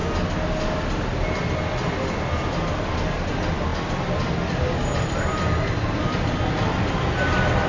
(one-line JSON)
{"title": "Cra., Medellín, Belén, Medellín, Antioquia, Colombia - La 30 A", "date": "2022-09-01 18:02:00", "description": "Principalmente se escucha el ruido de automóviles, motos y buces. Se escucha el sonido de motores y del viento, pitos de diferentes vehículos. Se alcanza a oír como algunas personas hablan. Se alcanza a escuchar música. Silbido.", "latitude": "6.23", "longitude": "-75.61", "altitude": "1551", "timezone": "America/Bogota"}